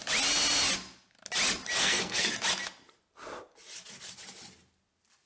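Cordless drill boring a quarter-inch hole through a canoe's plastic deck cap, loud in two long bursts over the first three seconds, then quieter scraping.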